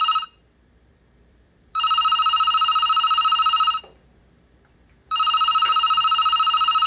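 Telephone ringing with an incoming call. A short ring comes first, then two long rings of about two seconds each, a steady fast-pulsing tone.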